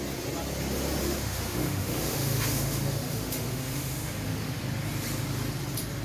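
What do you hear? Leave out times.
A car engine running.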